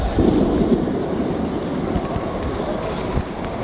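Steady, noisy sports-hall background through a camcorder microphone, with a low rumble and no clear voices.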